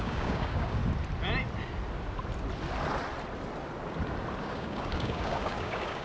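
Shallow seawater sloshing and splashing around a person's legs as he wades, with wind buffeting the microphone and surf washing in the background.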